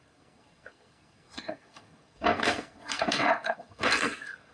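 Glossy paper catalogue pages being handled and turned: quiet at first, then a few short rustles in the second half.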